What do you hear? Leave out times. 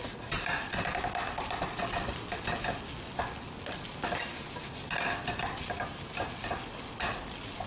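Shrimp fried rice stir-frying in oil in a frying pan: a steady sizzle under many quick, irregular scrapes and knocks of a spatula against the pan as the rice is tossed, to coat each grain in oil.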